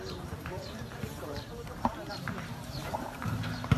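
Indistinct voices of people talking outdoors, with short high chirps repeating a few times a second and a few sharp knocks, the loudest just before the end.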